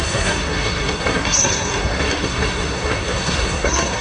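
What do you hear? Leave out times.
CSX freight train of covered hopper cars rolling past: a steady low rumble of wheels on rail.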